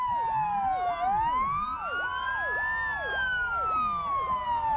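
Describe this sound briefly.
Several fire truck sirens sounding at once as the trucks pass in a line, overlapping slow rising-and-falling wails with fast yelps. Underneath runs a low siren tone that slowly falls.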